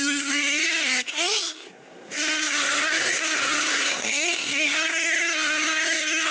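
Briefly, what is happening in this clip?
A swarm of grasshoppers' wings buzzing in flight: a loud, wavering drone of many overlapping buzzes.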